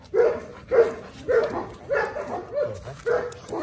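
A dog barking repeatedly, about seven barks in an even run of somewhat under two a second.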